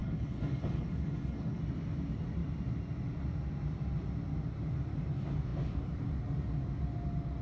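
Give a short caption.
Bombardier Flexity 2 light-rail tram running along the track, heard from inside the passenger saloon.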